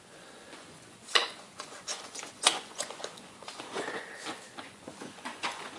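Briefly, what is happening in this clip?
Great Dane puppies and their mother moving about on bedding and a parquet floor.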